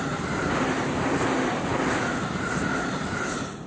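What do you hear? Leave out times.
JR East E531 series electric commuter train passing close at speed.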